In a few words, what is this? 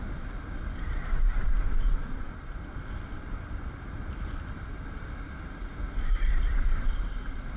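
wind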